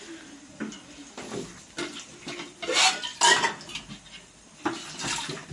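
Metal dishes and kitchen utensils clinking and clattering as they are handled at a basin of water, with one loud clank about three and a half seconds in.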